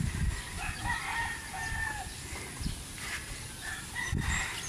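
A rooster crowing faintly: one drawn-out crow about a second in and a shorter call near the end. A soft thump about four seconds in, and small birds chirping near the end.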